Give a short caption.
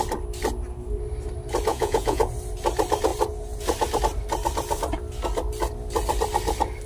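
Electric backpack sprayer's pump running while the lance sprays, giving a fast, rhythmic clatter over a steady hum. The clatter comes in bursts that start and stop throughout.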